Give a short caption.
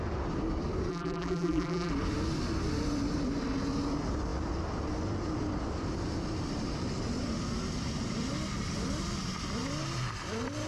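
A 72 V, 3000 W electric drift trike being ridden: the motor whine glides up and down in pitch as it speeds up and slows down, with short repeated swoops. Under it runs a steady rush of wind and road noise.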